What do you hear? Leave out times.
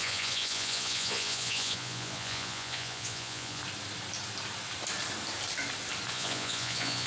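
Chopped onions and green chillies sizzling in hot oil in a kadai, with many small crackling pops.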